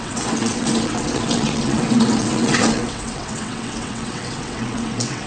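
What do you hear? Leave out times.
Kitchen tap running in a steady stream into a stainless-steel sink, splashing as cutlery is rinsed under it. A few brief knocks and clinks come through.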